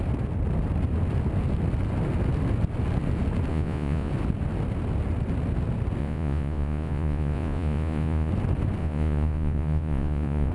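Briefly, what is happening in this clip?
Airflow in paraglider flight buffeting the microphone of a camera carried by the pilot: a steady, loud, deep rumble of wind noise.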